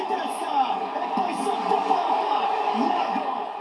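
Football stadium crowd: a dense, steady wash of many voices at once, holding level and cutting off at the very end.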